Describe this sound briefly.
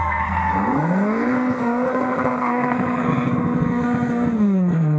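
Classic Lada sedan's four-cylinder engine revving up and dropping back again and again as the car drifts, with tyres squealing and skidding on the concrete.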